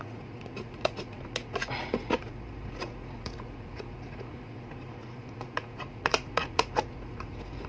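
Scissors cutting through a thin clear plastic food container: irregular sharp snips and crackles, a cluster about a second or two in and a louder cluster around five and a half to six and a half seconds in.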